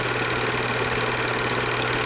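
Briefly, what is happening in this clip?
8mm film projector running steadily: a constant motor hum with the even mechanical chatter of the film transport.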